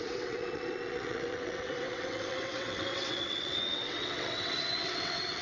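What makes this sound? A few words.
jet turbine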